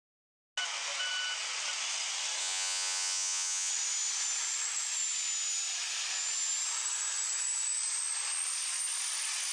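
After a moment of silence, a super stock diesel 4x4 pickup's engine runs flat out under load pulling the sled, a loud steady din with a high turbocharger whistle that climbs over a couple of seconds and then holds.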